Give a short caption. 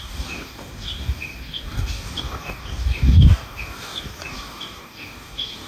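Japanese bush warbler singing its 'valley-crossing' call series (tani-watari): a long whistle that slides down and levels off.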